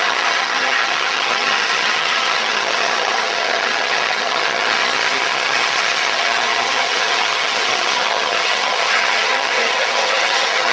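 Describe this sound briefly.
Steady din of outlaw dirt kart engines running at low, even speed under a caution, with no revving, in a large indoor arena.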